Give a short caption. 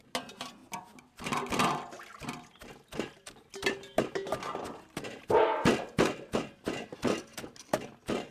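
Wooden pestle pounding chopped greens in a clay mortar.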